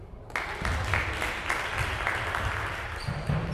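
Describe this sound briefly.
Basketball game on a wooden indoor court: the ball bouncing on the floor, short squeaks of sneakers, and players calling out, in a hall with echo.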